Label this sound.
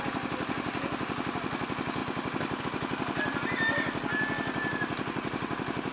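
engine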